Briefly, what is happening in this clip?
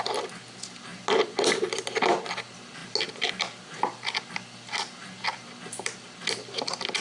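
Small metal fidget-spinner parts clicking and clinking against each other and the tabletop as they are handled and fitted together: a steady run of light clicks.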